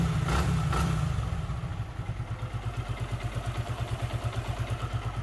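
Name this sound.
motorcycle engine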